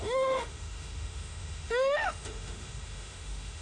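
Japanese macaque giving two short calls, each rising and then falling in pitch, about two seconds apart, the second call higher than the first.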